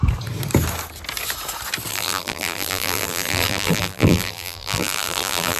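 Packaging rustling and crinkling while grill grate panels are unpacked, with a few sharp knocks, the loudest about three and a half and four seconds in.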